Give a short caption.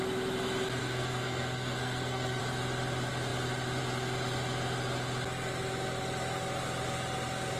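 A fire engine's motor running steadily with a constant hum.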